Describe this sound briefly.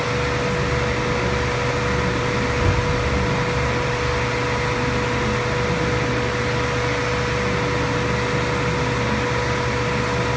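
Steady fan-like machine hum with a constant mid-pitched whine during TIG welding of stainless pipe.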